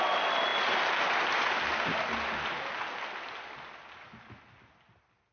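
Audience applause after a live jazz performance, starting loud and fading out steadily over about five seconds.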